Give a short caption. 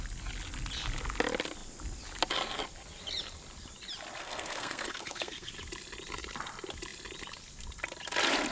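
Water boiling and bubbling in a large aluminium pot of macaroni.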